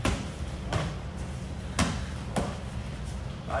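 Padded strikes from a jab and leg-kick drill: boxing gloves meeting gloves and kicks checked on shin guards. Four sharp thuds come in two quick pairs, each pair about two-thirds of a second apart, and the third thud is the loudest.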